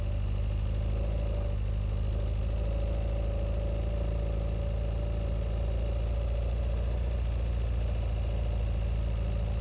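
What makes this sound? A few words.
engine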